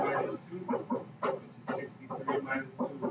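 A person laughing in short, irregular chuckles after a spoken phrase.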